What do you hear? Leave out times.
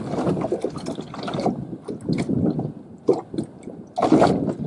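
Water lapping against a boat's hull, with irregular small knocks and clicks of handling throughout.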